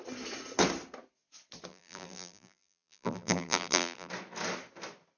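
Tools knocking and being handled on a car door panel. There is one sharp knock about a second in, then after a short pause a quick run of taps and clatter.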